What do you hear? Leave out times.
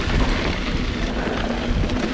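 Wind rushing over a mountain biker's action-camera microphone while riding a dirt trail, with tyre rumble and light rattles from the bike.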